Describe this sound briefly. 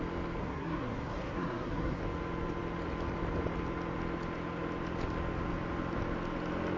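Small motor scooter engine running under way.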